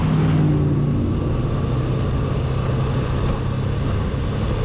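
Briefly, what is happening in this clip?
Motorcycle engine running steadily at road speed, with wind and road noise.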